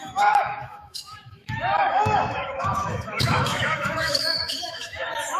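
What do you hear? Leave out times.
A basketball bouncing on a hardwood gym floor during live play, with players and coaches calling out on the court and their voices echoing in the gymnasium.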